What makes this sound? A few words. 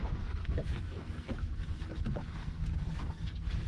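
trolling motor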